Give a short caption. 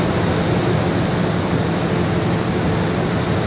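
Steady rush of wind and sea on the deck of a passenger liner underway, with a low, even hum beneath it.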